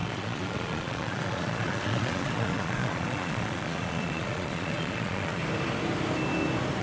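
Steady low rumble of road traffic, with a few faint short high tones over it.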